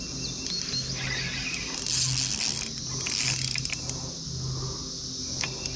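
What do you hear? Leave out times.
Fishing reel clicking in short, irregular spells as a hooked fish is played, over a steady chirring of insects.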